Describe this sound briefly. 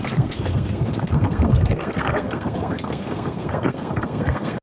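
Wheels of a moving passenger train running on the rails, a steady rumble with quick irregular clatter and knocks from the coaches.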